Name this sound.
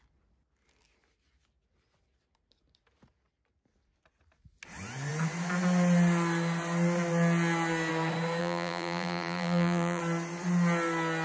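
orbital sander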